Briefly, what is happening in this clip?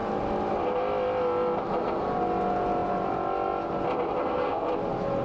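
2017 Ford Shelby GT350's 5.2-litre flat-plane-crank V8 under hard acceleration, picked up by a microphone at the exhaust.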